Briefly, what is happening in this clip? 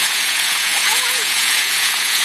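Steady hiss and spatter of splash-pad fountain jets spraying water onto wet concrete, with high children's voices calling out now and then in the background.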